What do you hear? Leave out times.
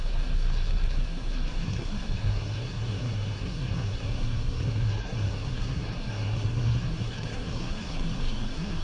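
John Deere 6430 Premium tractor's turbo diesel engine running under load, heard close up from the bonnet.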